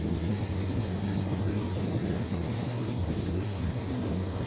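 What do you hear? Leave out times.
Freight train of gondola cars rolling past, a loud steady rumble of steel wheels on rail.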